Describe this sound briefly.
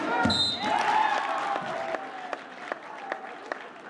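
Spectators yelling from the gym bleachers.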